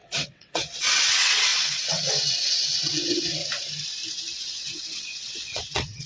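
A few clicks as the outlet lever of a metal grain bin is worked, then, about half a second in, a stream of grain pouring from the chute into a steel bowl: a steady hiss that slowly fades as the flow eases.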